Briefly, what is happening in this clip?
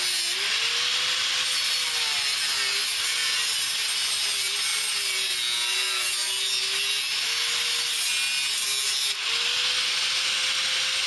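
Angle grinder with a thin cutting disc cutting through sheet steel: a loud motor whine that sags in pitch each time the disc bites into the cut and rises again as it eases off, over a steady hiss from the cut.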